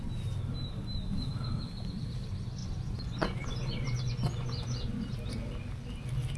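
Outdoor ambience with birds singing: a thin high note held for about two seconds, then a quick run of short chirps about halfway through, over a steady low rumble and one sharp click.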